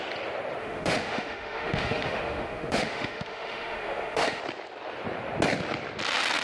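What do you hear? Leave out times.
Fireworks going off.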